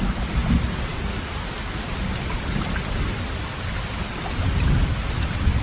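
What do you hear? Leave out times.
Steady rushing of heavy water, with deep rumbles that swell and fade.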